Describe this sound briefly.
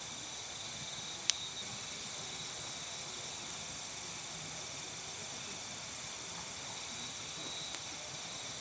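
Night chorus of crickets and other insects trilling steadily. A few sharp pops from a wood campfire cut through it.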